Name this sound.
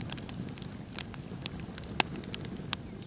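campfire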